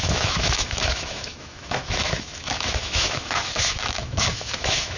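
Stack of paper sticker sheets being shuffled and leafed through by hand: faint, irregular rustles and soft flicks as the sheets slide over one another.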